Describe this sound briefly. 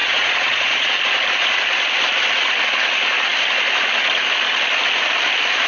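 A motor boat running steadily on a river: an even, hissing rush with a faint low engine hum beneath.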